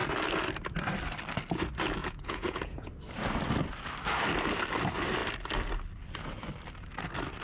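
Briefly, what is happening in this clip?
Close-up rustling with scattered small clicks and knocks as hands work around the plastic trim of a car's footwell.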